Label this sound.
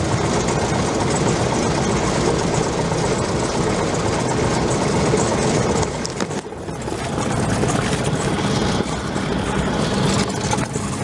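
aircraft engine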